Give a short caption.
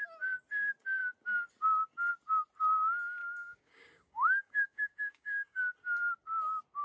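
A man whistling to puppies: a quick upward slide.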